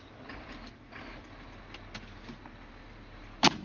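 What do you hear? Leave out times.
Excavator's diesel engine running steadily, heard from inside the cab.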